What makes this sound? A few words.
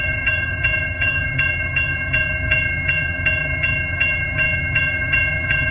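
train horn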